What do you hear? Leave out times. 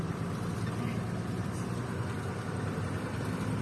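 Truck engine running steadily while driving, heard from inside the cab along with road noise.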